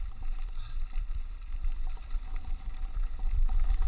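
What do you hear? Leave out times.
Low rumbling wind buffeting on the microphone and the rattle of a mountain bike running fast down a rough dirt trail, with a few knocks over bumps.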